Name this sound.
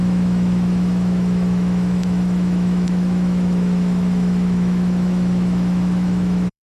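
electrical hum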